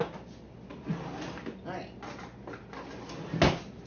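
Kitchen cupboard being opened and shut as a jar of minced garlic is fetched: a few light clicks and knocks, then one loud, sharp knock near the end.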